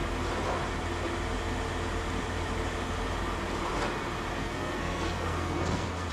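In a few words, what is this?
machinery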